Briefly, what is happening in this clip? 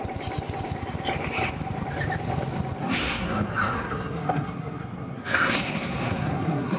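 An engine running low and steady.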